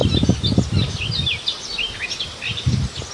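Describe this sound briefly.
Many small birds chirping and calling continuously, with a few low thumps and sharp knocks from handling on the bank.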